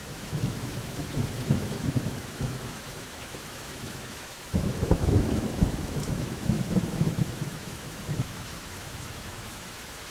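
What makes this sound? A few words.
thunderstorm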